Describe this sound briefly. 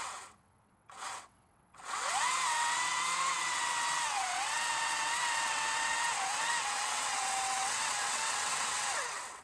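Atlas 80V cordless brushless chainsaw run in a string of short trigger bursts. Its electric motor whine rises as it spins up and sags as the chain bites into brush.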